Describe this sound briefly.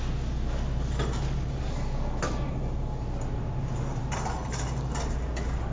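Metal wire shopping cart rattling and clinking as it is pushed.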